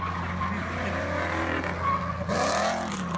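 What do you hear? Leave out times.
TVR Griffith 500's V8 engine revving up and falling back again and again as the car is driven sideways around cones.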